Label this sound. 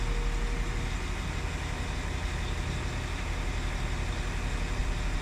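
diesel train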